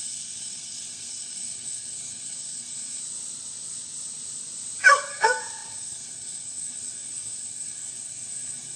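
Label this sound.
dog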